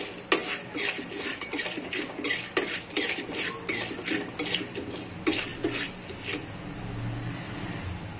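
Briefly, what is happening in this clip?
A perforated metal spoon scraping and clinking against the inside of a pressure cooker as popcorn kernels are stirred continuously in oil, before any kernel has popped.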